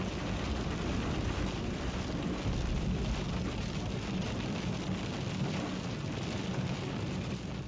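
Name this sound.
rain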